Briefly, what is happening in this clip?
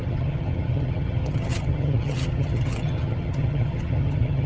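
Steady low rumble, with the plastic clicks and clacks of a 5x5 speed cube's layers being turned while it is scrambled.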